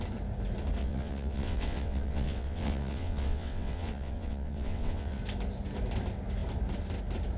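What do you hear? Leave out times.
Bus engine and road rumble heard from inside a moving double-decker bus: a loud, steady low drone with a constant hum and scattered light clicks.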